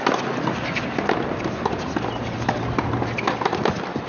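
Tennis balls struck by rackets and bouncing on a hard court during a rally: a string of sharp, irregular pops, with running footsteps between them.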